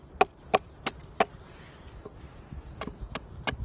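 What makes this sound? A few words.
hatchet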